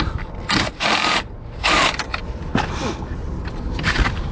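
Several short bursts of scraping and clattering: screws being taken out of a car's plastic lower active grille shutter, with the plastic parts handled.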